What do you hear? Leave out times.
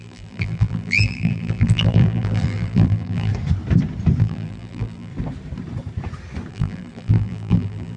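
Irregular thuds of a football being kicked and bouncing, and players' footsteps, on a sports-hall floor.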